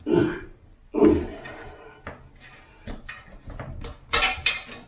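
Clunks, scrapes and small clicks of metal tank bolts being worked out through their rubber grommets in a porcelain toilet tank. There are four louder knocks, two early and a close pair about four and a half seconds in.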